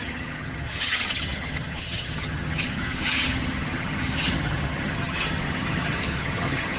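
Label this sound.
broom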